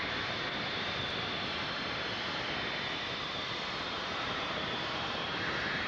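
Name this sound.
steam locomotive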